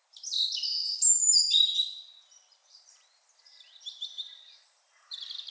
Soundscapes > Nature
A recording from Hopwas woods. edited using RX11.